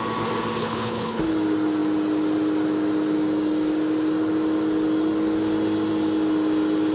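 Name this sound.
vacuum cleaner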